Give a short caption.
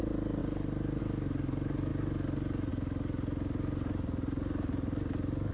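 Single-cylinder enduro motorcycle engine running at a steady speed.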